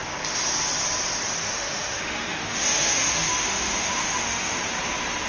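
Madrid Metro train standing at a station platform, giving off a high pneumatic air hiss in two spells: one starting about half a second in, then a louder one from about two and a half seconds in.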